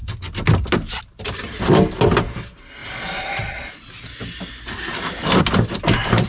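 Hard plastic air-conditioning and blower housing in a John Deere 6190R cab being handled and shifted by hand: irregular knocks, clicks and scraping of plastic against plastic, loudest about one and a half seconds in.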